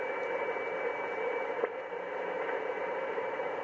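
HF amateur radio transceiver on the 20-metre band receiving band noise through its speaker: steady static hiss with a thin, high, steady whistle of a carrier on top, and one short click just under two seconds in.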